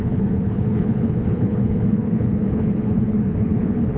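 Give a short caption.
Steady cabin noise inside a Boeing 787-9 airliner on descent: the even rush of airflow and its Rolls-Royce Trent 1000 engines, with a constant low hum underneath.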